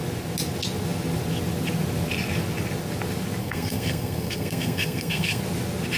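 Small scissors snipping into a ball python's leathery eggshell, cutting the egg open near hatching. Light snips and scratches, two early and a close run through the second half, over a faint steady hum.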